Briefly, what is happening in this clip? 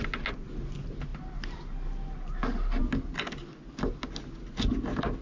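Small plastic clicks and taps as fingers work a T10 wedge bulb in and out of its socket in a car's overhead interior light housing.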